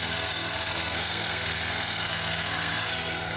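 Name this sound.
rotary saw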